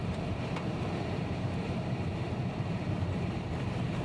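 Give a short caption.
A car driving along an unsealed dirt road, heard from inside the cabin: a steady drone of engine and tyre noise with a constant low hum.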